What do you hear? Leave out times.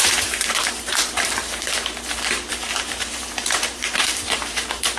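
Plastic bag of brown sugar crinkling and rustling in the hand as sugar is poured from it into a measuring cup: faint, irregular crackles and ticks.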